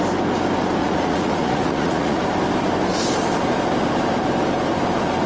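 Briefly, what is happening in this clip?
Inside a TTC CLRV streetcar as it slows to a stop and stands.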